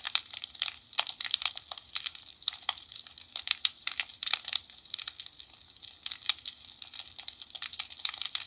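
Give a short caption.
Fireplace crackling: a steady, dense run of small irregular snaps and pops, with no single loud pop standing out.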